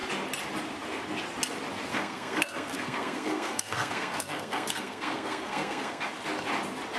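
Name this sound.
spoon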